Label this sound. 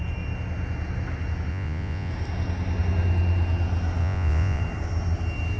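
engine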